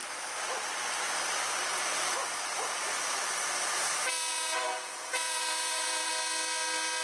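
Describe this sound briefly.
Loram rail grinder train sounding its horn.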